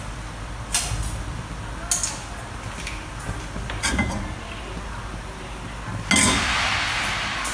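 A few light metal clinks against a stainless steel pot. About six seconds in comes a loud clatter, then a steady sizzle of hot oil in the pot that slowly fades.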